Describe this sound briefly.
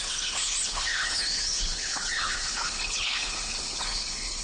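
Tropical rainforest ambience: a steady high-pitched insect buzz throughout.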